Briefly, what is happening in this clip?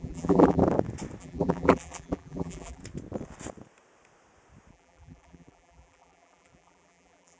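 Wind buffeting the camera microphone in uneven gusts.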